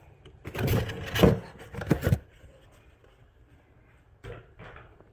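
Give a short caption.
Cardboard box and the wrapping around a small humidifier being handled as the unit is lifted out.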